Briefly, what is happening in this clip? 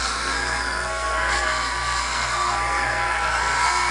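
Cordless electric pet clippers running steadily as they cut through a dog's coat: a continuous buzzing hum whose pitch wavers slightly at times.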